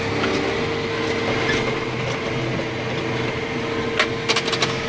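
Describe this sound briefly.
John Deere 8235R tractor engine running steadily, heard from inside the cab while driving, with a few sharp clicks and knocks.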